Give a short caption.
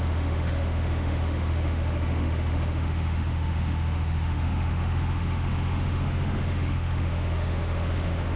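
Diesel engine of a UTB 445 tractor running steadily at an even engine speed, heard from inside the cab as the tractor drives along the field.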